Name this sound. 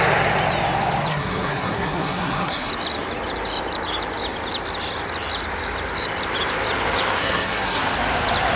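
jet airliner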